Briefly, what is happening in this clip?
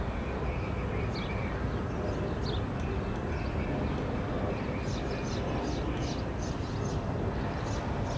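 Freight train's diesel locomotive approaching, a low rumble that grows slowly louder.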